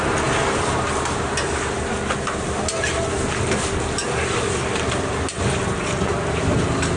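Metal spatula scraping and clicking against a flat steel griddle as flatbreads are slid under and turned, over a steady sizzling hiss from the hot griddle. The sharp clicks come irregularly, several times a second at most.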